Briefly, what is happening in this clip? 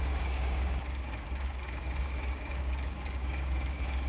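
Heritage first-generation diesel multiple unit running as it moves past.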